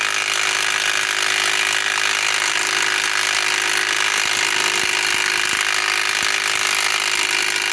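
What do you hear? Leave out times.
Milwaukee M12 Fuel Stubby Gen 1 cordless 3/8-inch impact wrench hammering at full output as it tries to drive a bolt into a wooden log.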